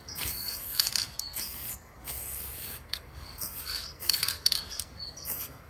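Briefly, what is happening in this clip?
Aerosol spray-paint can hissing in many short, irregular bursts as quick strokes are sprayed. Birds chirp faintly in the background.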